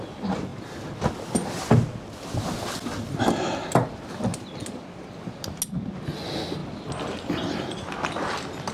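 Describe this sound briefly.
A harnessed Percheron draft horse moving about and getting into a hay bale: irregular clinks of harness hardware, rustling and knocks.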